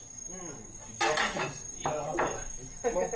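Crickets chirring in one steady high note, with bursts of men's voices over them and a couple of sharp clacks, the sharpest near the end.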